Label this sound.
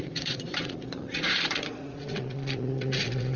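rocks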